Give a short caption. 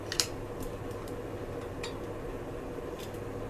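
Light metallic clicks and clinks, scattered irregularly, from hands working on a Diamondback mountain bike's handlebar and controls, over a steady mechanical hum.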